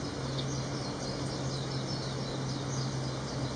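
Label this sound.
ambience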